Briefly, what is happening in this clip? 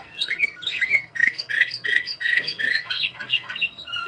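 Domestic canary singing: several long phrases of rapid trilled and rolling notes, with short chirps in the pauses between them.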